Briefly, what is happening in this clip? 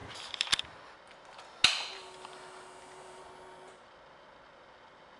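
Light handling clicks.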